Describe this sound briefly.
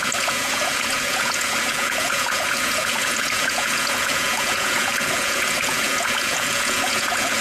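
Water running into a bathtub: a steady pouring rush with fine crackling, growing slowly louder.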